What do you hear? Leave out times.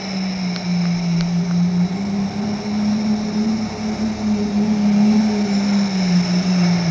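Turbocharged off-road truck engine working under varying throttle as it pushes through deep swamp water, growing louder as it approaches.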